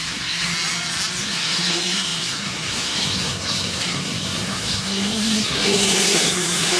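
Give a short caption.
Several dirt bike engines out on the track, their pitch rising and falling with the throttle as the bikes accelerate and shift.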